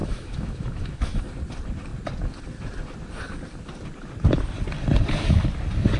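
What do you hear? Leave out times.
Wind rumbling on the microphone of a handheld camera carried at a walk.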